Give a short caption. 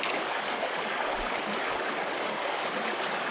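Shallow moorland stream running steadily over stones.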